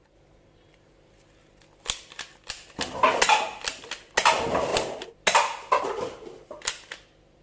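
Toy gel ball blaster firing water gel beads in short rapid bursts, starting about one and a half seconds in, with paper cups clattering as they are hit and knocked over.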